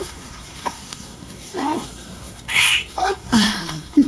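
Young baby cooing: a few short, wavering coos, then a longer coo that falls in pitch near the end.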